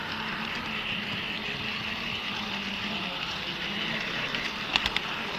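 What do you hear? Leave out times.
HO-scale model train running on the layout's track: a steady motor hum.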